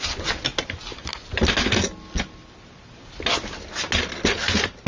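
Irregular clicks and light knocks from a PC case being handled, in several short clusters with a quiet gap in the middle.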